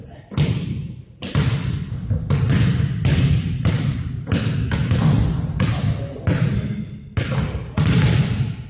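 Basketballs bouncing on a gym floor: a string of sharp, irregular thuds about one every half second to a second, each echoing in the large hall.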